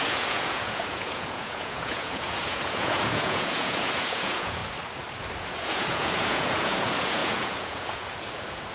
Heraklion Yacht Port, pier leading to the old armory - waves
waves blasting on huge rocks